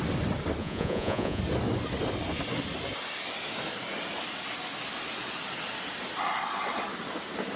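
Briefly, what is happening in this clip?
Steam locomotive 5239 'Goliath', a GWR 2-8-0 tank engine, running past close by with its train of coaches.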